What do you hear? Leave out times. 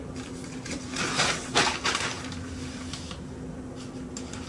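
Handling noise at a desk.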